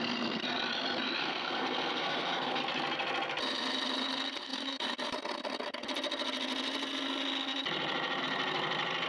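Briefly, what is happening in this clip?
A turning tool cutting into an out-of-round apple burl log spinning on a Laguna 18/36 wood lathe, roughing it down to a cylinder.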